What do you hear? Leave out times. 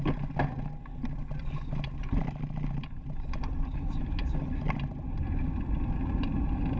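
Bicycle riding along a path, heard from a GoPro: a steady low rumble of tyres and wind on the microphone.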